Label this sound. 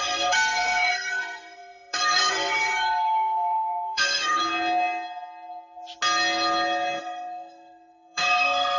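church bell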